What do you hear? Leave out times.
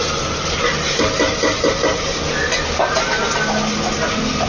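Food sizzling in hot oil in an open pressure cooker on the stove, with a spoon scraping and knocking against the metal pot.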